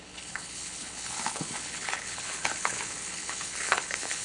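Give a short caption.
Printing paper being slowly peeled off a freshly inked woodcut block: a steady, crackly hiss as the tacky ink lets go of the sheet, with scattered small ticks.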